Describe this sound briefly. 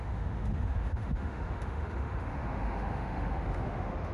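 Road traffic: steady noise of passing cars.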